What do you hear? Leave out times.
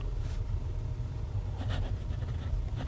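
TWSBI ECO fountain pen nib scratching faintly across Clairefontaine paper in runs of cursive strokes, with two sharp ticks, over a steady low hum.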